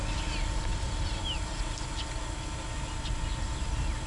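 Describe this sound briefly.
Steady low rumbling field ambience with a few faint, high, short chirps and ticks.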